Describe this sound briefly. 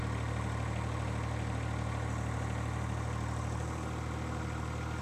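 John Deere 1025R compact tractor's three-cylinder diesel engine running steadily with an even, pulsing hum.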